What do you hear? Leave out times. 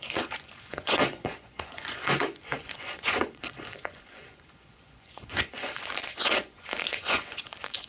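Hands squeezing, folding and stretching glossy slime with foam beads mixed in: sticky crackling pops and squishes in irregular bursts.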